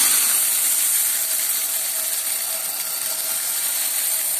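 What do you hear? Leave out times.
Roasted coffee beans rattling and hissing as motor-driven stirring arms sweep them around a stainless steel cooling tray, over a steady motor hum.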